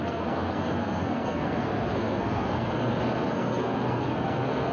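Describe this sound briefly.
Steady traffic noise: an even rush with a low engine hum underneath.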